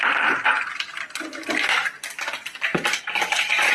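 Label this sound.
frying oil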